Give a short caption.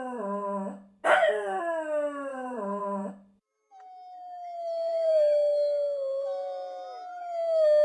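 Dogs howling.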